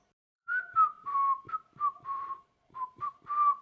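A person whistling a short tune by mouth, breathy, in a run of short notes that starts under a second in.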